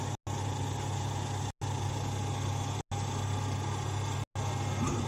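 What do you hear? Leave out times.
Hydraulic straw baling press's power unit running steadily, a continuous low hum.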